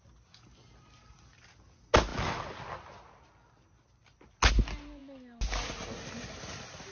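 Two sharp firecracker bangs about two and a half seconds apart, each fading away, then a ground firework starts spraying sparks with a steady hiss a little before the end.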